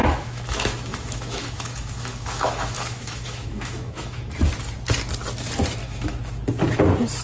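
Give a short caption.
Packing noises: white plastic packaging rustling and crinkling in the hands, with scattered light knocks and taps.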